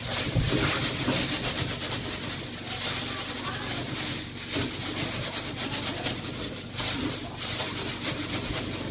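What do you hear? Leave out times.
Dry hay being rustled by hand, a crackly swishing that swells and eases in repeated waves, with a few soft low thumps among it. The rustling is the cue used to set guinea pigs popcorning.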